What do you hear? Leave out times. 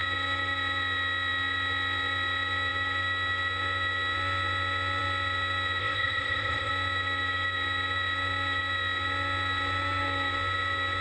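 ParkZone Icon A5's brushless electric motor and pusher propeller whining in flight, heard from the plane's onboard camera with wind rumbling on the microphone. The whine rises slightly.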